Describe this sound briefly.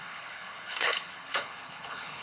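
Light handling noise from lashing cord tightly around the wooden sticks of a small Andean awana loom, with sharp wooden knocks.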